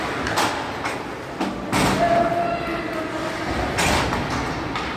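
Ice hockey play in an arena: a steady scraping rink noise broken by three sharp knocks, the loudest about one and a half and three and a half seconds in.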